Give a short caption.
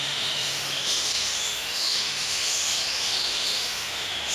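A flock of budgerigars chirping and chattering continuously, many short calls overlapping, with a low hum coming and going underneath.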